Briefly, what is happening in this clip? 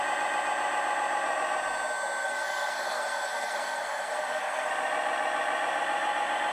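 Electric hydraulic pump of a 1/14-scale Lesu ET30H RC wheeled excavator whining steadily as the boom and bucket are worked, its tone shifting a couple of times as the load on the hydraulics changes.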